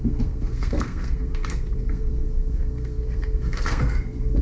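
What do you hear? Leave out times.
Kitchen scissors snipping through a plastic-wrapped pack of raw bacon, with the plastic crinkling and scattered clicks and knocks of handling, over a steady low hum.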